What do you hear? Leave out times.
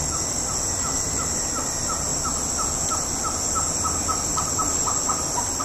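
Rainforest insect chorus: one steady high trill.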